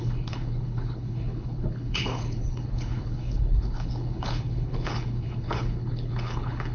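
A person chewing and biting a mouthful of food, with a few sharp clicks of a fork against a plate.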